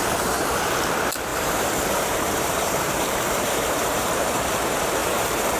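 Shallow river running over a stony riffle, a steady rushing of water. One brief, sharp high click about one and a half seconds in.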